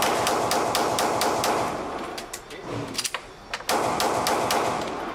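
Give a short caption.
Rapid handgun fire in an indoor shooting range, each shot ringing off the booth walls.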